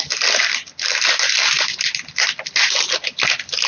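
Plastic trading-card pack wrapping being handled and torn open, crinkling in irregular bursts with a few sharp crackles and a short pause about a second in.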